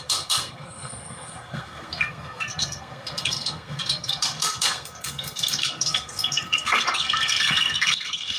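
Metal spoon scraping and clinking inside a tin of ghee, many quick clicks and scrapes. A steady hiss comes in about six and a half seconds in, and the sound cuts off suddenly near the end.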